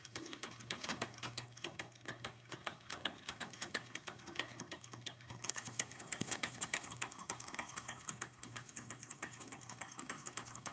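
Wilesco D11 toy live steam engine running, driving its reduction gears and model pump jack: a fast, light, even ticking, several clicks a second. A faint steady low hum lies beneath it.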